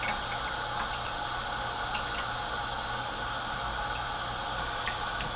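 Kitchen faucet running steadily onto a gutted trout being rinsed in the sink, with a few faint clicks.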